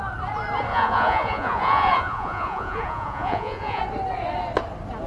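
A siren sweeping up and down about three times a second, over the voices of people talking nearby; a single sharp crack comes about four and a half seconds in.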